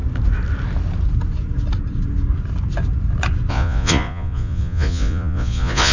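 A few sharp knocks and clanks as a cordless drill and metal parts of a blower motor and its mounting plate are handled, the loudest about three and a half seconds in, over a steady low rumble.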